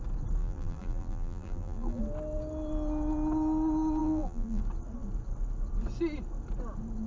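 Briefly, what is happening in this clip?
Car cabin noise while driving slowly on a gravel road: a steady low rumble of engine and tyres, with faint bits of voice.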